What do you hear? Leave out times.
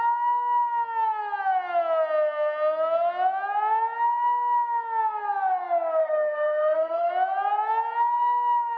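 Emergency warning siren wailing.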